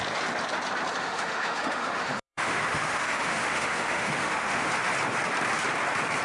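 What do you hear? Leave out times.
Heavy hail pelting down: a dense, steady clatter of countless hailstone impacts, like loud applause.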